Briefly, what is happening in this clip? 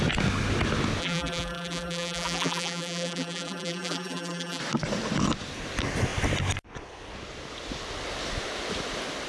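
River water rushing and splashing close to the microphone while a smallmouth bass is handled in the shallows, with wind buffeting the microphone and scattered sharp splashes and knocks.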